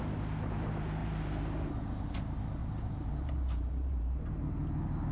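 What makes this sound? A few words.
boat engine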